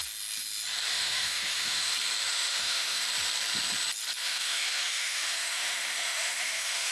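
Angle grinder cutting through a car seat's mounting bolt, running steadily with a short break about three and a half seconds in.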